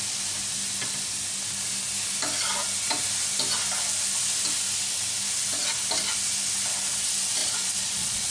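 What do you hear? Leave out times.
Gizzards and onions sizzling in oil in a metal pot on a gas stove, with a steady hiss. A metal ladle clinks and scrapes against the pot as the food is stirred.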